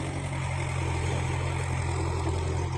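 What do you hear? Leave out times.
Caterpillar E70B hydraulic excavator's diesel engine running steadily, a deep constant drone.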